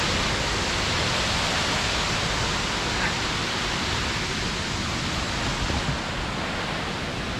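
Steady rushing of a nearby waterfall, an even noise that does not let up.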